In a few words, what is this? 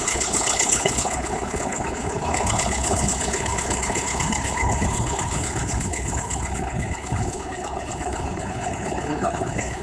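bulldozer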